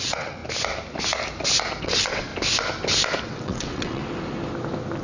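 Makeup setting spray misted from a finger-pump bottle onto the face: seven quick pumps, each a click and a short hiss, about two a second, stopping about three seconds in.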